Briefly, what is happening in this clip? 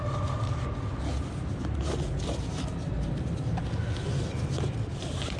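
Light clicks, scrapes and rustles of nylon webbing straps and buckles being pulled and handled on a motorcycle tail bag, over a steady low rumble.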